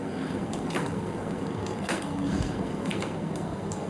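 A few faint, scattered clicks from a computer mouse and keyboard, about one a second, over quiet room tone.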